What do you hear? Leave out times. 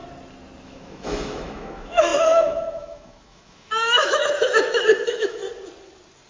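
A person's wordless vocal outbursts in about five short bouts, separated by pauses, with a near-silent gap before the last two.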